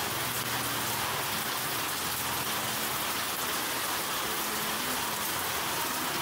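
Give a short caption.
Steady crackling sizzle of hot oil deep-frying at a banana-fritter stall, with a faint low murmur of market background under it.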